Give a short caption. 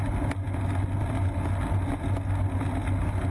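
Steady low rumble of wind and road vibration picked up by a seat-post-mounted GoPro Hero 2 on a moving bicycle, with a few faint knocks from bumps in the road.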